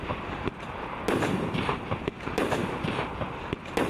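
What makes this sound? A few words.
fireworks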